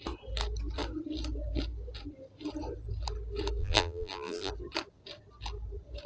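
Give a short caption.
Close-miked eating ASMR: crunching and chewing of hard clay-like chunks, a rapid run of sharp crisp crunches.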